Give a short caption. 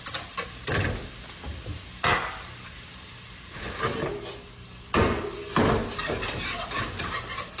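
Minced garlic sizzling in butter in a skillet, with a utensil scraping and tapping against the pan.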